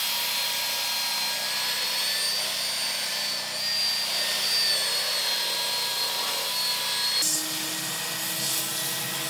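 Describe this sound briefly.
A cordless drill spins a scrub brush on a soaped cloth car seat with a steady high whine.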